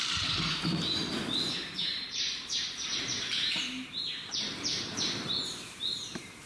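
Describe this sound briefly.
Small cage birds chirping: a steady run of short, high, quick notes repeated many times.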